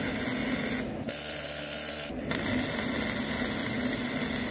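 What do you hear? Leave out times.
MIG welding on heavy steel: a steady crackling, buzzing arc that stops and restarts several times.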